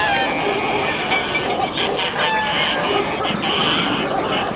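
Birds calling: many short, overlapping calls one after another without a break.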